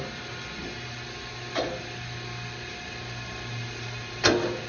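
Electric branding iron held against a Black Angus heifer's hide during hot branding, with a steady low hum. Two short knocks, the louder one about four and a half seconds in.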